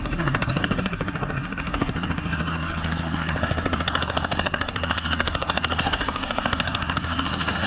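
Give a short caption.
Robinson R44 helicopter lifting off into a hover and flying away.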